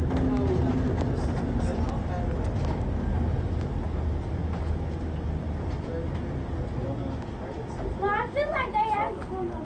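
Steady low rumble of a tram car running, growing gradually quieter, with voices briefly at the start and again near the end.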